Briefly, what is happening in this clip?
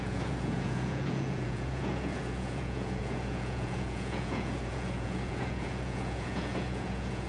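KiHa 110 diesel railcar running on jointed track, heard from inside the car. Rail-joint clicks come first.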